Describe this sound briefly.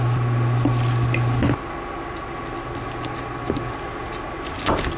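Chef's knife chopping on an end-grain wooden cutting board: irregular sharp knocks of the blade on the wood.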